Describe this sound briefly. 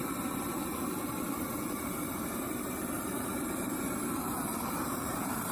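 A hose-fed blowtorch flame burning with a loud, steady rush. Its tone wavers slowly as the flame is swept over rough-sawn Douglas fir to char the surface.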